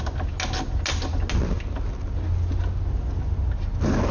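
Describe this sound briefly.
Ratchet with a short Torx T25 socket clicking in short runs as the screw holding the radiator's coolant hose is backed out.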